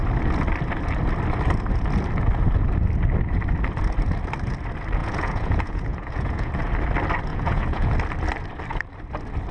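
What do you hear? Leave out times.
Mountain bike rolling downhill over rocky, loose-gravel trail: tyres crunching over stones and the bike clattering on the bumps, with wind rumbling on the microphone.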